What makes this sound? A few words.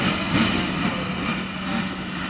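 motocross bikes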